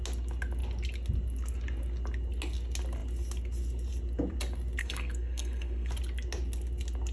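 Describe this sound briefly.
Silicone spatula stirring and scraping a thickening, lumpy cornstarch and sugar-syrup mixture in a stainless steel pot, with irregular wet squelches and small sticky clicks as the starch sets. A steady low hum runs underneath.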